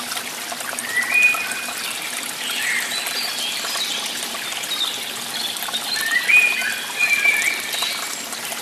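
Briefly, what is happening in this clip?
Birds chirping and trilling in short phrases over a steady trickle of running water.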